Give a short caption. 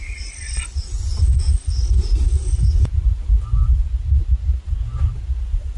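Insects chirping in an even pulsed trill over a thin high whine.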